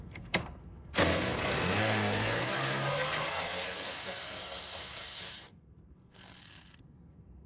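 Handheld power tool running for about four and a half seconds, with a hissing sound and a falling pitch as it backs out a stuck 10 mm bolt. It is followed by a short second blip of hiss.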